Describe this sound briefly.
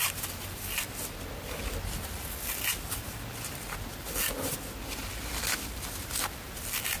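Scouring-pad fibres of kitchen sponges being torn apart by hand.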